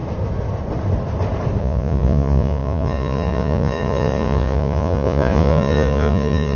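A tram running on rails: a continuous low rumble, joined about two and a half seconds in by a steady whine.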